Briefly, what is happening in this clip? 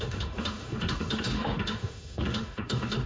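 Shop towel rubbing and wiping inside the cast-aluminium crankcase's crankshaft bearing bore, cleaning it with brake cleaner after the old bearing sleeve was pressed out: soft, irregular rustling and scraping with occasional light knocks.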